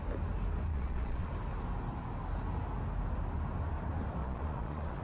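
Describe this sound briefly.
Car driving along a street: steady low rumble of road and engine noise.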